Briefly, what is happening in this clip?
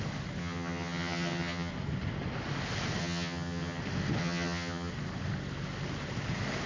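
Small boat's motor running steadily with a low, even hum, under wind buffeting the microphone and the wash of water.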